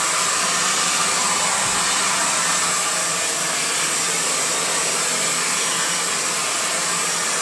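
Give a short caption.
Dyson Cinetic Big Ball Animal canister vacuum cleaner running steadily, a constant rush of airflow with a steady motor whine, while its brush tool sucks along the edge of a hard floor.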